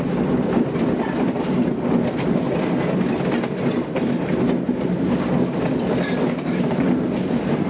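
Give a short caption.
Passenger train rolling along the track, heard from the moving car: a steady rumble of wheels on rail with clicks as the wheels pass over rail joints.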